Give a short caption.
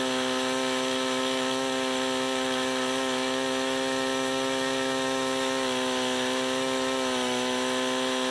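Saito FA-90TS four-stroke twin-cylinder glow engine with a 14x6 wood prop running steadily at full throttle, around 7,400 to 7,900 rpm.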